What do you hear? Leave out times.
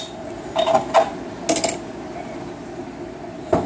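Crown cap being taken off a brown glass beer bottle.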